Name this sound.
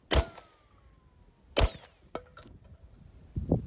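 carbine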